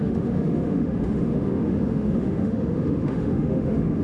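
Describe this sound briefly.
Airbus A320-200 cabin noise during the takeoff roll, heard over the wing: engines at takeoff power and the rumble of the wheels on the runway make a steady, loud, low-pitched noise.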